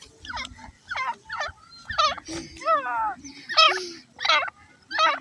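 Grey francolin (teetar) giving a series of about a dozen short chirping calls with gaps between them, some sliding down in pitch.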